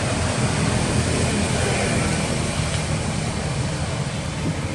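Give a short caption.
A motor engine running.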